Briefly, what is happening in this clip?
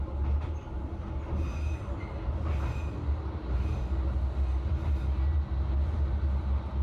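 Diesel railcar heard from its front end while running: a steady low engine drone with wheel and rail rumble and scattered clicks as the wheels pass over rail joints.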